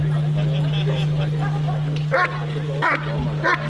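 German Shepherd barking at a helper hidden in a blind: the hold-and-bark phase of a protection routine. Three loud, sharp barks come about two-thirds of a second apart, starting a little past halfway through.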